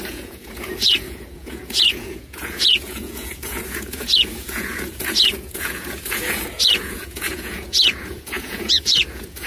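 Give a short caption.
Milk squirting from a cow's teats into a partly filled metal pail during hand milking.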